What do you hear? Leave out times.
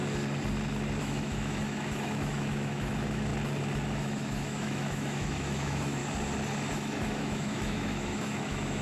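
Agusta A109 twin-turbine helicopter running on the ground with its main rotor turning: a loud, steady turbine and rotor hum of constant pitch, holding at idle without spooling up or down.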